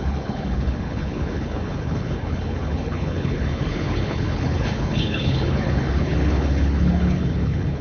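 Steady low rumble of background noise, like a running engine, with a brief high tone about four and a half seconds in.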